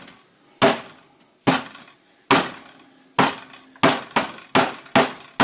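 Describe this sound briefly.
About eleven sharp knocks on hard kitchenware while bread dough is being shaped. Each has a short ringing tail.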